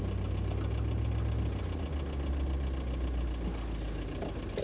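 A vehicle engine idling low and steady after a tow pull. Its note drops slightly about two seconds in as the revs settle.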